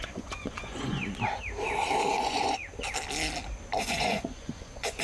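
A man eating noisily: mouth smacking and chewing, broken by loud breathy huffs and grunt-like exhalations.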